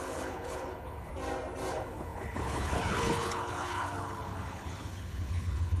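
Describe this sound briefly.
Diesel freight locomotives sounding multi-chime air horns, two long blasts and a shorter one, over a steady low diesel engine rumble.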